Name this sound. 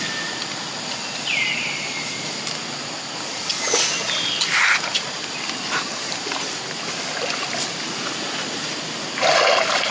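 water splashing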